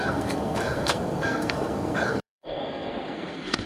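A bird calling repeatedly, short calls about twice a second, over a steady outdoor hiss. The sound cuts off abruptly a little past halfway, leaving a quieter hush with a couple of faint clicks.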